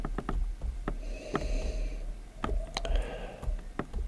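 A man sniffing whisky from a nosing glass: two faint breaths in through the nose, each about a second long, with scattered small clicks.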